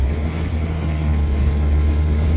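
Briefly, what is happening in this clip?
Scania L94UB Omnicity bus's diesel engine heard from inside the passenger saloon, working hard as the bus accelerates.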